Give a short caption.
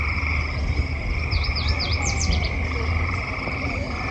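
Chorus of many frogs calling at once, steady and overlapping.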